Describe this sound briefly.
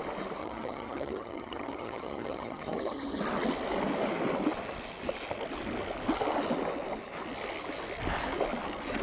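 Fast, shallow river water rushing and gurgling around wading legs, with gusts of wind on the microphone.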